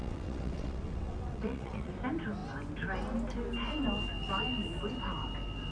Soundscapes > Indoors
A recording at a London underground station.